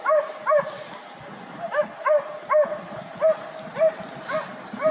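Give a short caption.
Hunting dog barking on the chase of a wild boar, in short yelping barks that rise and fall in pitch.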